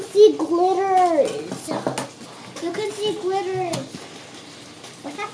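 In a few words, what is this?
child voice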